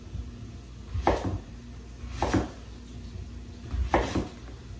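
Kitchen knife slicing through a raw sweet potato onto a wooden cutting board: three separate cuts, a second or more apart.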